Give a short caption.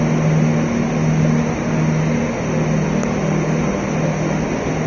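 Busy indoor mall ambience: a crowd chattering with a steady low hum underneath and a few sharp clicks.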